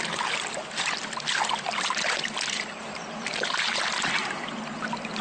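Water splashing in short, irregular bursts over the steady flow of a stream: a small hooked rainbow trout thrashing at the surface as it is brought in.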